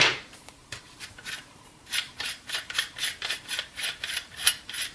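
Flash hider being unscrewed by hand from an airsoft rifle's outer barrel: one louder scrape at the start, then a run of short rasping scrapes of the threads, three or four a second.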